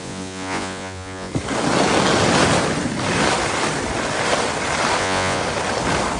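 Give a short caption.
Skis scraping and hissing over hard-packed piste snow, with wind rushing across the microphone, as the filmer skis downhill.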